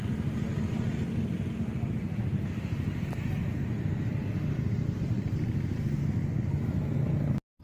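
Yamaha R15's single-cylinder four-stroke engine idling steadily through a Sakura AR09 aftermarket racing exhaust, a calm note that is not noisy. Near the end, after a brief drop-out, the exhaust beat comes in louder and more distinct.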